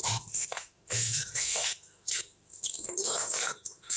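Wet squishing of rice mixed with dal as fingers knead and scoop it on a plate, with close-up chewing, in short irregular bursts.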